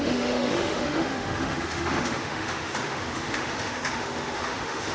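Electric garage door opener running as the door travels, starting with a sudden clunk, then a steady low hum with scattered light clicks.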